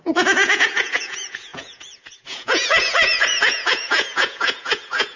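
High-pitched laughter, a fast string of giggles that breaks off briefly about one and a half seconds in and then starts again.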